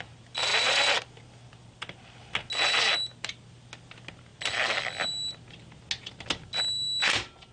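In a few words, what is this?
impact driver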